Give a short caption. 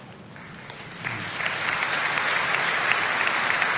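Large audience applauding.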